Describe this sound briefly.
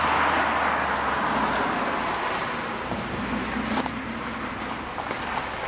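A car driving up and turning in: steady tyre and road noise that slowly fades.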